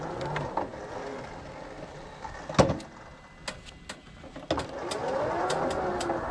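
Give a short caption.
Electric drive motors of a battery-powered stand-on lawn mower whining as it moves.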